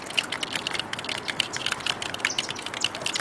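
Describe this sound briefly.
Small birds feeding at a metal tray: a continuous run of rapid pecking and seed-cracking clicks, mixed with house sparrow chirps.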